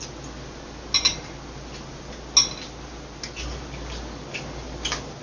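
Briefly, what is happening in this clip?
Scattered light clicks of chopsticks and a spoon tapping ceramic bowls and plates while food is picked apart.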